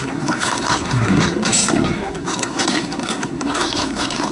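White printer paper rustling and crinkling by hand, with scattered small clicks and scrapes, as folded paper units are tucked together into an origami cube.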